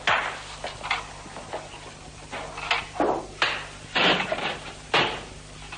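Irregular knocks and clatters, about eight in all, as a large round metal tray is handled and a bucket is set on it, over a steady low hum.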